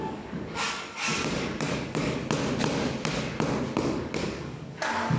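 Rubber mallet tapping a large glazed floor tile over and over, about two to three dull knocks a second, bedding the tile down into its mortar bed.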